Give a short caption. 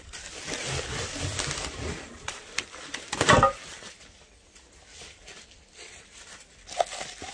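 Bubble wrap crinkling and rustling as it is pulled off steel hammock-stand tubes in a cardboard box.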